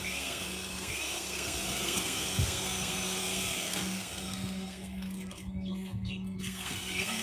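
Corded electric drill with a paddle mixer running at a steady speed in a bucket, stirring Mapelastic cementitious waterproofing mortar.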